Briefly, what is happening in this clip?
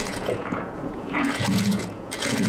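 Industrial flatbed sewing machine stitching a seam in three short runs of rapid needle clatter, each stopping briefly before the next.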